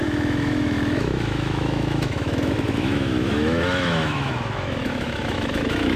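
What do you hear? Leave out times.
KTM 300 XC-W two-stroke dirt bike engine running at low speed, the throttle worked up and down constantly, with several quick revs that rise and fall.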